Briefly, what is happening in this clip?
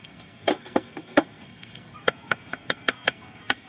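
Kitchen knife chopping a vegetable on a wooden chopping board.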